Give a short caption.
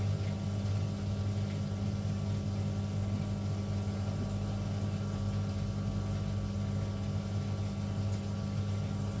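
Beko bPRO500 washing machine running a steady, unchanging motor hum with its empty drum turning, part of its first calibration cycle.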